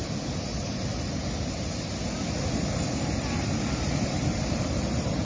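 Steady low roar of heavy surf from high waves breaking on the beach, with wind rumbling on the microphone.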